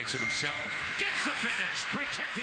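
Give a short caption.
NBA television broadcast audio: a commentator talking over arena crowd noise, with a basketball bouncing on the court.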